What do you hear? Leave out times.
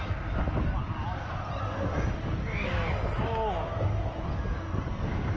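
Riders' voices on a fast-spinning fairground ride: whoops and shouts that rise and fall in pitch, over a constant low rumble of the moving ride and air on the microphone.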